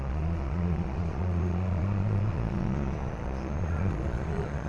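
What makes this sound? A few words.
bus engine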